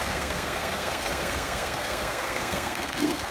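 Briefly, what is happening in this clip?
Shallow rocky creek flowing over and around stones: a steady rush of water.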